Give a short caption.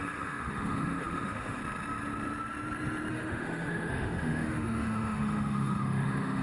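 Race truck engine at racing speed, heard from inside the cab.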